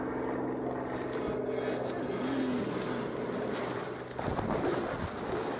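A steady engine drone that cuts off suddenly about four and a half seconds in, followed by rough wind noise on the microphone.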